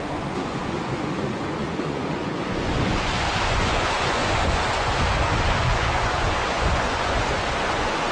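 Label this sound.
stream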